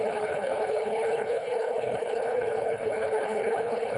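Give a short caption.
Quadcopter's electric motors and propellers whining steadily, heard close up from the drone's on-board camera, the pitch wavering slightly.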